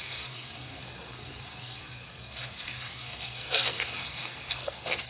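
Insects chirring in a high, pulsing drone, over a faint low steady hum, with two sharp clicks about three and a half and four and a half seconds in.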